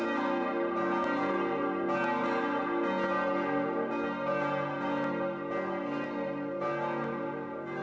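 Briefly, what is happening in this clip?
Church bells ringing.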